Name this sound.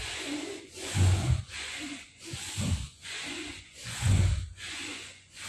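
breathing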